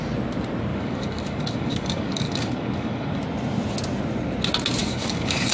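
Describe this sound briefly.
Handling noise: fingers turning and tapping small cast relief objects on a cloth, giving scattered light clicks.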